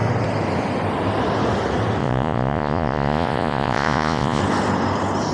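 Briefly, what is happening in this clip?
Road traffic at a busy intersection: a steady hum of cars idling and passing.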